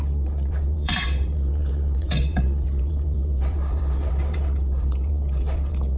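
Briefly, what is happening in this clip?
Close-up chewing and mouth sounds of a person eating chicken and rice.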